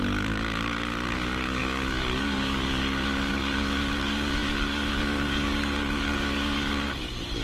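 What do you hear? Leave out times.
Sport quad's engine running hard under the rider, held at high revs with the pitch wavering and climbing.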